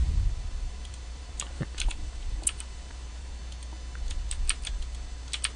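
Computer mouse and keyboard clicks from repeatedly duplicating and applying a rotation in a drawing program: about a dozen short sharp clicks, several in quick pairs, over a low steady hum.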